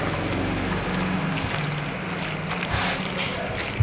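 A spatula stirring and turning macaroni in a non-stick wok, with faint scrapes against the pan, over a steady low hum.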